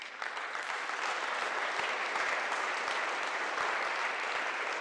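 An audience applauding, breaking out suddenly and holding steady.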